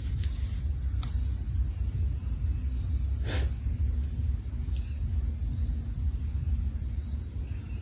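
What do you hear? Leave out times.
A steady high hiss over a low hum, with a few scattered clicks from a spanner working a connecting-rod bearing cap nut in the crankcase of a 10 hp Lister diesel engine being tightened.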